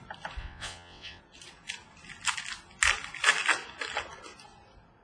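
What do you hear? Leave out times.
Baseball trading cards being handled and flipped through.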